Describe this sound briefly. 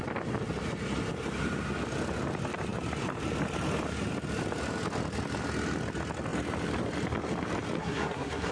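Motor scooter running steadily at riding speed, its engine and road noise mixed with wind buffeting the microphone, with a faint steady whine.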